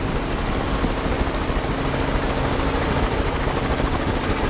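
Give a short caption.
Helicopter rotor and engine noise heard from inside the cabin as it comes in to land.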